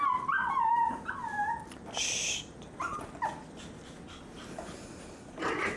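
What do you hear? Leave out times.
Puppies whimpering and yipping.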